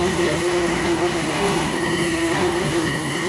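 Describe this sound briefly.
CNC cylindrical grinder running during straight (traverse) grinding of a steel shaft, the grinding wheel spinning as it feeds along the workpiece. A steady, unchanging whine over a hum.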